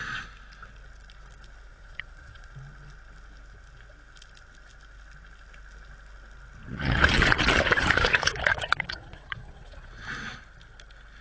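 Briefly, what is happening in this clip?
Scuba diver breathing through a regulator underwater.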